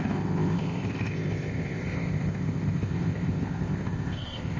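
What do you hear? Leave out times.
Steady street noise of motor vehicles, mainly motorcycle engines running.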